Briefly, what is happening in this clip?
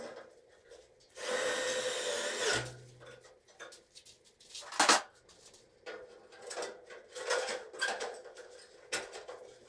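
Power drill running in three bursts.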